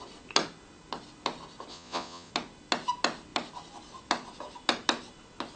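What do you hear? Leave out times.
Pen strokes on an interactive whiteboard.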